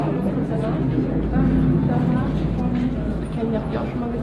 Inside the cellar of the Abraham building at the museums island hombroich. The sound of video installations under the title. Abandoned City presented by the Julia Stoschek collection here during the Quadrifinale plus voices of the visitors.
soundmap d - social ambiences, topographic field recordings and art spaces
Neuss, Germany, 9 August, 16:50